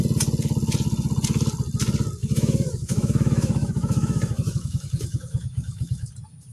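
Small motorcycle engine running with a rapid low putter, dropping away about six seconds in. Sharp clicks sound over it now and then.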